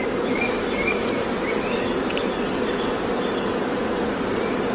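Honeybees buzzing in a steady hum.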